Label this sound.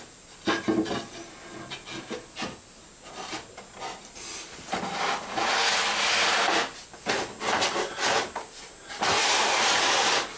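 drawer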